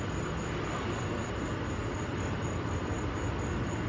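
Steady, even background rumble and hiss with no distinct events.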